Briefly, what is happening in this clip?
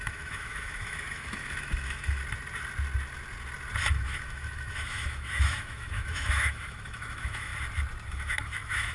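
Irregular rustling and dull thumps as a rider struggles with a snowmobile stuck in deep snow, picked up close by a helmet-mounted camera.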